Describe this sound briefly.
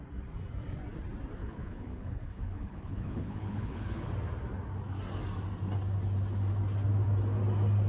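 Heavy road traffic of cars and buses running past on a multi-lane city avenue, a steady engine drone under tyre noise.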